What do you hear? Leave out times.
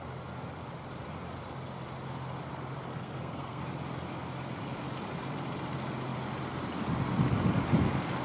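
Diesel engine of a Fenlow 4w-4wDH diesel-hydraulic miniature-railway locomotive running as it approaches, a steady low hum that grows gradually louder.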